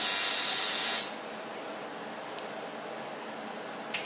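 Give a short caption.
AC TIG welding arc from a Rossi TC205 welder on aluminium.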